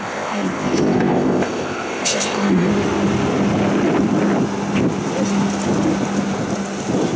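Charleroi light-rail tram passing close by: rumbling wheel and running noise that grows louder as it draws level, with a steady low motor hum. A brief high-pitched ring sounds about two seconds in.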